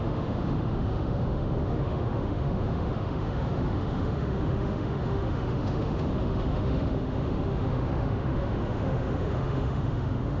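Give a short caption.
Steady road and wind noise from riding a motor scooter in dense motorbike and car traffic.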